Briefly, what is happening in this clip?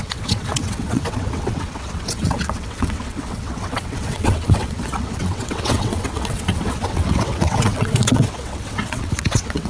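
Hamsters scrabbling about in wood-shaving bedding: faint, irregular rustles and light taps, with a few louder thumps.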